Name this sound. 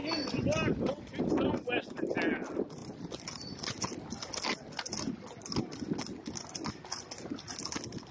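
horse hooves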